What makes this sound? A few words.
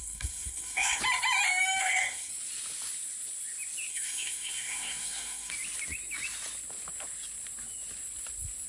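rooster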